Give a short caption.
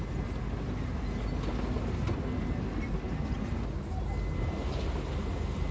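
Heavy earthmoving machinery working: a diesel engine running loud and steady, with a few metallic clanks.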